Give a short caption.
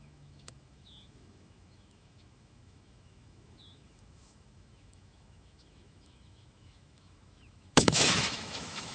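Mostly quiet outdoor ambience.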